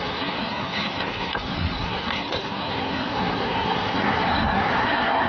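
A vehicle approaching on the highway, its tyre and road noise swelling steadily over the last couple of seconds. A few sharp clicks come between about one and a half and two and a half seconds in.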